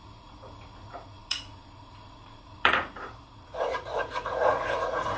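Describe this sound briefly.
Wooden spoon knocking and scraping against a nonstick kadai as butter is scraped into it and spread around the pan to melt. There are scattered sharp taps.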